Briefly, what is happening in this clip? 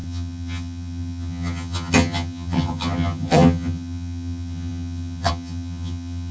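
Thin polycarbonate RC car body being handled and turned over: light clicks and crinkles of the flexing plastic.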